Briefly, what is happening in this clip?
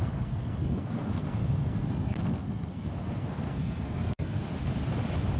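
Strong gusty wind buffeting the microphone, a loud steady low rumble that rises and falls with the gusts.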